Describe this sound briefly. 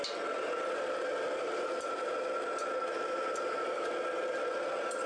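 Steady roar of a commercial wok range, with a ladle clinking against steel seasoning bowls and the wok several times.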